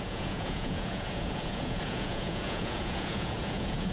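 Strong rear-flank downdraft winds and heavy rain buffeting a car driving through a severe thunderstorm, heard inside the cabin as a steady, loud roar with a heavy low rumble.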